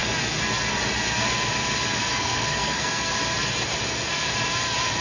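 Steady engine noise: a low rumble under an even hiss, with a faint steady whine.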